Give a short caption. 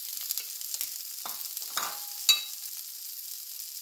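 Chopped onions and bell peppers sizzling in oil in a nonstick frying pan: a steady high hiss. A few sharp clicks and knocks come through it.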